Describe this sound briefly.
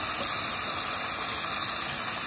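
Chicken pieces with onions and spices sizzling in hot oil in a steel wok.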